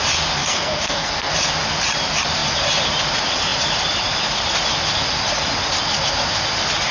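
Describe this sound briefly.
Insects trilling steadily in a high, continuous whine.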